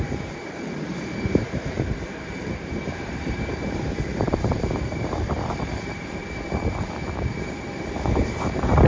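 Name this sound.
jet engine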